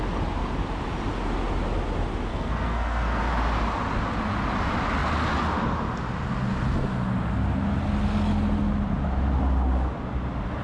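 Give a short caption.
City street traffic: cars passing one after another, each rising and fading over a steady background rush.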